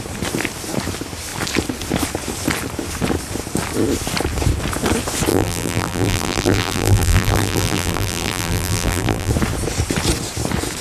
Skoczów, Poland - meet my walk 04
special recording by Wojciech Kucharczyk for the project with Carsten Stabenow for Art Meetings Festival, Kiev, 2015.
part 04/04.
zoom H2.
(this is where I live, this is where I walk)
(texts by me)